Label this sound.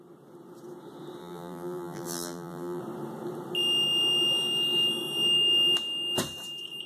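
buzzer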